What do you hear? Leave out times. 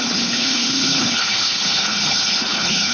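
A diamond-blade saw cutting through a small agatized coral geode: a steady motor hum under a loud grinding of blade on stone.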